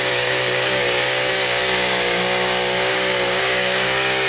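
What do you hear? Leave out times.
Super modified four-wheel-drive pulling truck's engine held at high revs under full load during a sled pull, its pitch climbing slightly.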